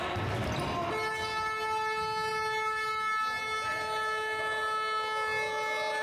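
A basketball bouncing on a gym floor under a long, steady horn-like tone, which becomes louder and fuller about a second in and holds.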